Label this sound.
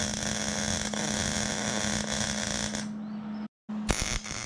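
welder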